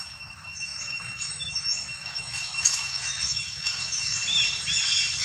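Outdoor forest ambience: a steady high insect drone, with scattered short bird chirps that grow busier near the end and a few faint clicks.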